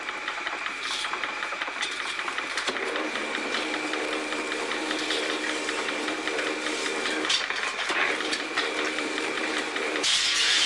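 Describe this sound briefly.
Old flywheel engine and its belt-driven machinery running.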